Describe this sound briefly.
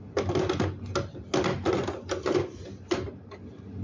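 Plastic toner cartridge being slid into a laser printer's cartridge bay and pressed home: a run of hard plastic clacks, knocks and scrapes in several clusters, over a steady low hum.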